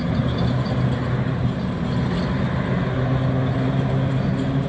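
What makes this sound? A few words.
locomotive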